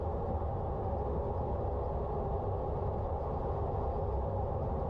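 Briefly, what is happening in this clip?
Steady wind rush on an action camera's microphone with the rolling hum of a road bike's tyres on asphalt while riding.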